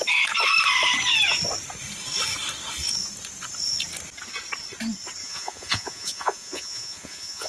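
Calf suckling at a cow's teat, with small scattered wet clicks of sucking. About half a second in, a farm animal calls once, a pitched cry lasting just over a second, which is the loudest sound.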